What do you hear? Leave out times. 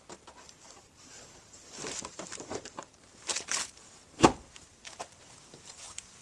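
Plastic interior trim being handled, with scrapes, knocks and a short squeak.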